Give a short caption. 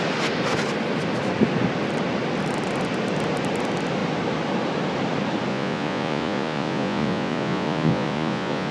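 Steady, even rushing of Vøringsfossen, a large waterfall crashing down into a gorge, heard from the cliff top.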